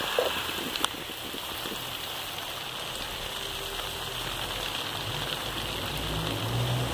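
Steady outdoor hiss, with a couple of light clicks early on and a low rumble building near the end.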